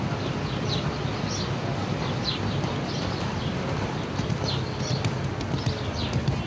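Hoofbeats of a horse cantering on sand arena footing. They become distinct knocks about halfway through as the horse passes close. Birds chirp throughout.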